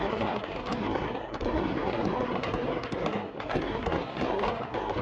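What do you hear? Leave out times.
Fireworks going off in a dense, continuous barrage of bursts and crackling.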